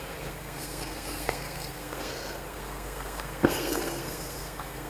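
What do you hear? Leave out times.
Close-miked chewing and mouth sounds of a person eating rice and fried chicken with sambal by hand, with many short wet clicks and a few crunches. A steady low hum runs underneath.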